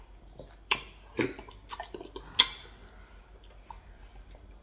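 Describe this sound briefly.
Close-miked eating sounds.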